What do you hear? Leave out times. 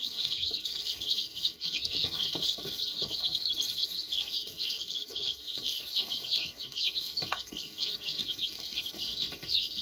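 A flock of two-week-old chicks peeping without pause, a dense chorus of high chirps, with light taps of beaks pecking grain mix in a plastic trough feeder.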